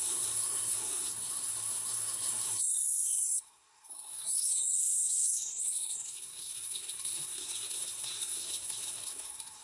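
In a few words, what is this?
lathe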